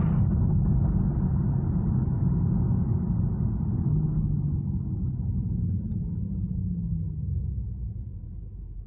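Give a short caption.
The 2020 Toyota Supra's turbocharged 3.0-litre BMW inline-six engine and twin exhaust, heard from inside the cabin under acceleration. It holds a steady note with road noise for most of the time.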